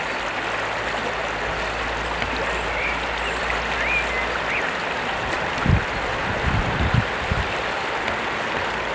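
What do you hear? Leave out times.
Steady rushing of a flowing river, an even wash of water noise.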